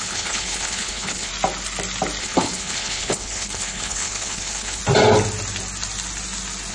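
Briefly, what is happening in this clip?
Cooked rice frying with a steady sizzle in a hot nonstick pan as a wooden spatula stirs it, with scattered light knocks of the spatula against the pan.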